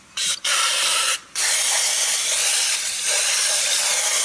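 Aerosol parts cleaner spraying onto the all-wheel-drive coupling's parts in a hiss: two short spurts, then a long steady spray.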